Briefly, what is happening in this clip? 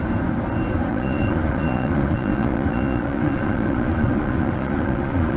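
Driverless electric people-mover train running along its guideway, a steady low rumble heard from inside the car as it pulls away from the station.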